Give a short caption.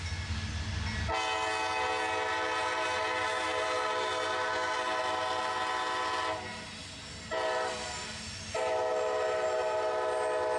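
CSX intermodal train's diesel locomotives approaching with a rising rumble.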